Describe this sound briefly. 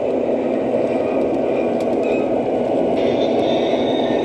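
Lionel O-gauge Union Pacific passenger cars rolling along the track, their wheels making a steady rumble, with fainter higher rattles coming and going.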